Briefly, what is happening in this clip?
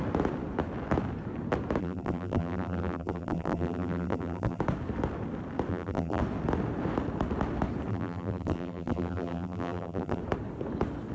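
Aerial fireworks display going off in a dense run of sharp crackling pops and heavier booms.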